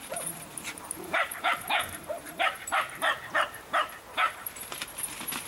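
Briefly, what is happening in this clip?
Small dog barking: a few sharp single barks.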